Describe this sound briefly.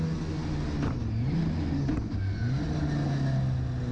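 Vauxhall 2.3-litre XE four-cylinder race engine on individual throttle bodies, heard from inside a Toyota Starlet KP61's cabin while lapping a circuit. The engine note falls under braking.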